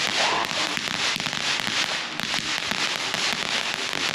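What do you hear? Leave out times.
Popcornators crackling fountain firework spraying sparks.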